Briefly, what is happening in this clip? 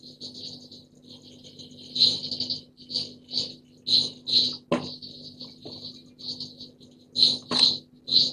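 Computer mouse clicking, short soft clicks at an irregular pace, many in press-and-release pairs, as pen-tool anchor points are placed, over a faint steady hum.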